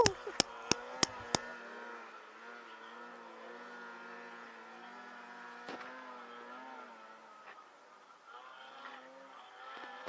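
A loud, brief tone that rises and falls in pitch, followed by four sharp clicks about a third of a second apart. Then a snowbike engine runs steadily at a distance, its pitch wavering with the throttle as it climbs a hill.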